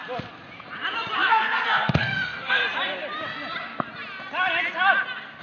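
Voices calling out over a football match, with four sharp thuds of the ball being kicked on the dirt pitch; the loudest comes about one and a half seconds in.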